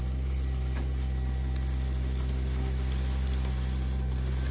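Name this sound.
excavator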